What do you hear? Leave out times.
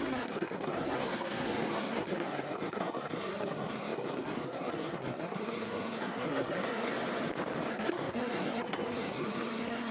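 5000-ton hydraulic forging press running while it forges a red-hot steel workpiece.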